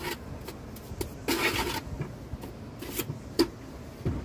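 Wind buffeting the microphone in a steady low rumble. A few knocks and a short scrape about one and a half seconds in, with a sharp click near the end.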